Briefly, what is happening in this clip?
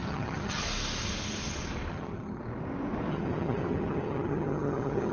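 Front-load garbage truck's engine running as it maneuvers slowly, its pitch rising and falling.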